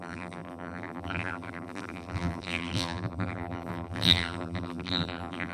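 A flock of budgerigars chirping and chattering, short squawks and gliding calls scattered throughout, the loudest about four seconds in. Low knocks join in from about two seconds in.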